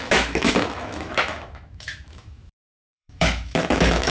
Sound effects > Objects / House appliances
ice cubes on floor
A handful of ice cubes being dropped onto a vinyl kitchen floor in various ways
floor, drop, ice, cube